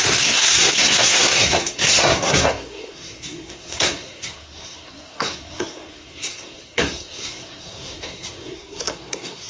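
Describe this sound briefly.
Handling noise while chocolate biscuits are laid on cream in a glass dish.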